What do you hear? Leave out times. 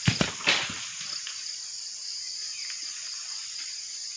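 Steady, high, pulsing drone of an insect chorus, with scattered small crackles and knocks over it.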